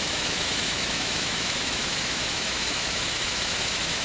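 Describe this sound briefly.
Homemade elbow engine running on compressed air: a steady hiss of air driving and exhausting through its cylinders as it turns over continuously.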